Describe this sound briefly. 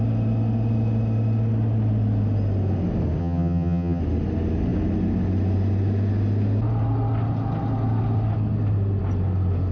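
Heavy diesel machinery running steadily: a skid-steer loader carrying hay bales, and a Rotochopper hay grinder chopping hay. The deep engine hum jumps to a new pitch abruptly several times.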